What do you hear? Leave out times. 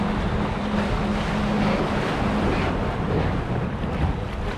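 Steady rush of water in a log flume ride's channel, heard from the boat as it floats along.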